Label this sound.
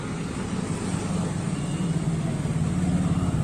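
sugarcane crusher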